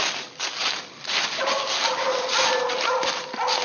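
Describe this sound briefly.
Hunting hounds barking treed.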